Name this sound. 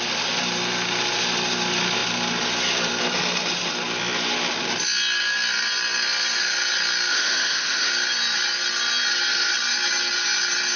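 tile saw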